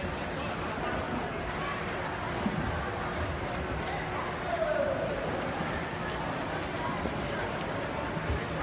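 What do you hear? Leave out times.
Spectators shouting and cheering for swimmers over the steady splashing of freestyle swimming.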